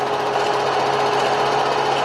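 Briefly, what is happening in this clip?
Steady mechanical whirring and clatter of a film projector running, with a steady hum, unchanging throughout.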